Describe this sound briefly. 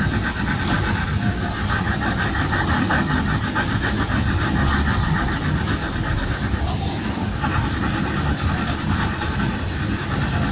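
Pencil shading on paper: quick, even back-and-forth strokes scratching over a steady low hum.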